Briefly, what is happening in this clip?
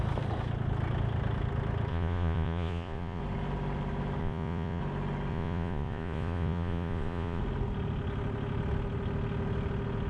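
Kubota L2501 compact tractor's 25 hp Kubota diesel engine running steadily as the tractor is driven down off a trailer.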